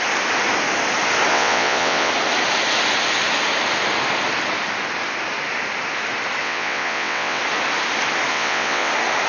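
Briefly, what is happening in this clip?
Small waves washing onto a sandy beach.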